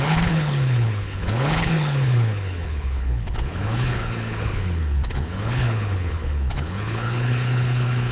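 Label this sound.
car engine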